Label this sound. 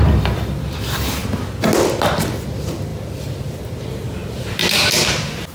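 plastic container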